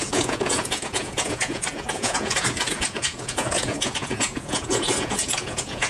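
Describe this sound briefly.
Close-miked eating: wet chewing, smacking and slurping, as a stream of quick irregular crunches and smacks.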